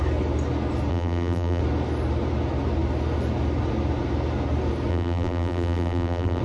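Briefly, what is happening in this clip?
Safety razor drawn in short strokes across lathered stubble, faint scraping over a steady rushing noise in a small, echoey bathroom.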